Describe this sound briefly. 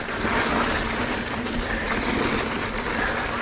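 Mountain bike riding over a loose, rocky trail: a steady rush of tyre and rattle noise, with several sharp knocks as the wheels hit rocks.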